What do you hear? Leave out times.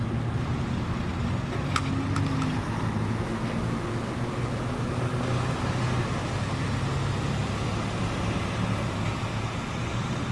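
Steady road-vehicle noise, a continuous rumble with a low hum that bends slightly in pitch a couple of times, with a few faint clicks.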